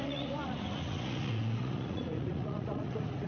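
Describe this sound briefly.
Wind buffeting the microphone of a moving motorcycle, over the running engine and street traffic.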